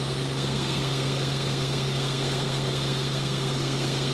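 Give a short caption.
Steady in-cabin drone of a light piston-engined helicopter in cruise.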